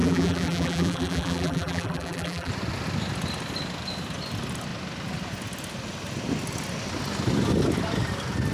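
Wind buffeting a phone microphone while cycling, over road rumble. Gusts come and go and are strongest near the start and around eight seconds in.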